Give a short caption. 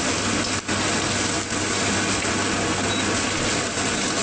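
Minced ginger sizzling in hot oil in a wok as it is stirred.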